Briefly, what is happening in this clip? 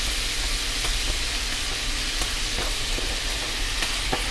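Raw chicken breast pieces sizzling steadily as they go into hot sesame oil with ginger and garlic in a skillet, with a few light knocks as they are pushed off a wooden cutting board.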